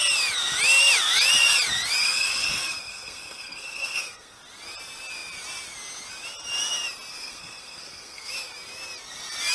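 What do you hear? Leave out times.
Brushless motors and propellers of an Eachine Aurora 90 micro quadcopter, a high-pitched whine that wavers up and down in pitch as the throttle changes.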